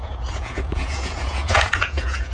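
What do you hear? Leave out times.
A small translucent plastic tool case handled and opened.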